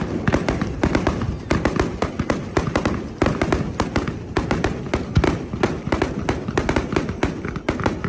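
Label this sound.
fireworks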